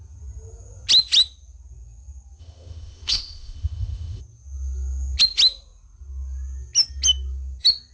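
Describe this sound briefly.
Caged cucak rawis, a streaked bulbul, calling in sharp, short chirps that each sweep quickly down in pitch, spaced irregularly with some in quick pairs.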